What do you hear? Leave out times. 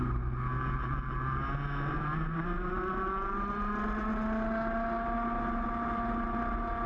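Racing kart engine at full race pace, its note climbing out of each corner and dropping away under braking, several times over.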